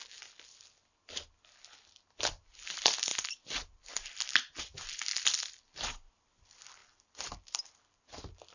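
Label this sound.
slime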